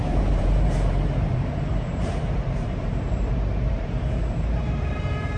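Steady outdoor background noise with a low rumble, and a brief high pitched tone about four and a half seconds in.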